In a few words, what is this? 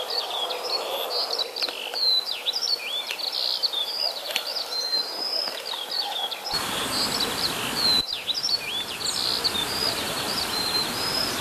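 bird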